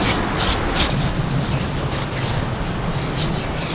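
Hands rubbing and smoothing wet clay over the stones of a stone-and-clay oven, with a few short scrapes in the first second, then steadier rubbing.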